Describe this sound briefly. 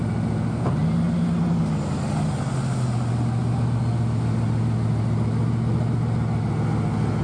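Bugatti Veyron 16.4's quad-turbo W16 engine idling steadily, its note rising briefly with light throttle blips a few times and settling back to idle.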